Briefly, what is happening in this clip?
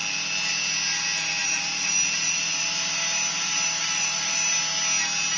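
Small high-speed power tool sanding a wooden saw handle, a steady whine with rubbing of wood against the abrasive.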